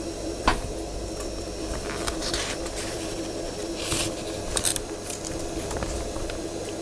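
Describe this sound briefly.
Paper pages of a thin comic booklet being handled and turned: faint rustles and crackles.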